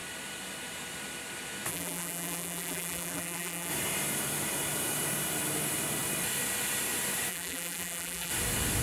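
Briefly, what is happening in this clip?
CNC machining centre finish-milling C55 carbon steel with a barrel-shaped end mill: a steady high hiss with several steady whining tones.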